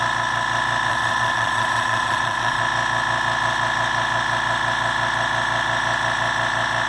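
Harbor Freight Fortress 2-gallon ultra-quiet air compressor running steadily with a fast, even pulse as it refills the tank after cycling back on. Near the end it reaches cut-off pressure and stops abruptly, with a brief hiss of air.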